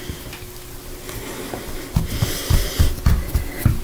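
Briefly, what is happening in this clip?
Soft handling noises of pie dough being pressed and crimped into a dish by hand: scattered light knocks of the dish on the counter and fingers working the pastry.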